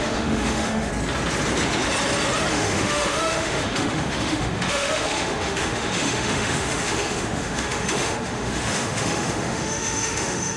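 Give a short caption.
Freight cars (covered hoppers, tank cars and slatted open-top cars) rolling past, with steady wheel-on-rail rumble and clatter.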